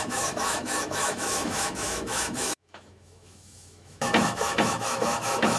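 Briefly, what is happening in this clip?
Abrasive paper on a hand-held block sanding down the high spots of a metal surface plate, rubbed back and forth in quick even strokes. The strokes come in several spells broken by quieter pauses.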